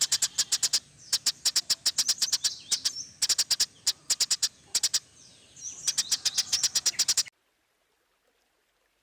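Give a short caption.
Small songbird singing in rapid, loud, high-pitched rattling bursts of 'shots', as in a birdsong training recording for caged birds.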